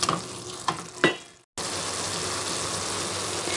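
A wooden spatula taps and scrapes a few times against an aluminium pot of grated coconut and jaggery cooking on the stove. After a brief cut, the mixture sizzles steadily as it simmers in the melted jaggery.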